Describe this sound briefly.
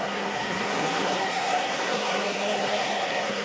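PKP Intercity EU160 (Newag Griffin) electric locomotive running past close by at the head of a passenger train. A steady electric whine of several held tones sits over the rumble of wheels on rail, growing slightly louder as the locomotive comes alongside.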